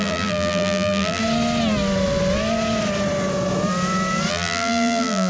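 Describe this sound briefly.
FPV quadcopter's electric motors and propellers whining, heard from on board, the pitch rising and falling repeatedly with throttle changes.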